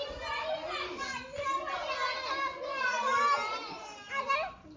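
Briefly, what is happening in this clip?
Children's voices, talking and calling out over one another almost without a pause.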